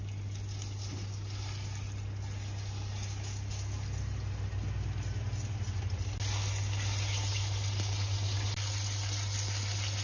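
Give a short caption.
Chicken breasts sizzling in hot oil in a nonstick frying pan, with a steady low hum underneath.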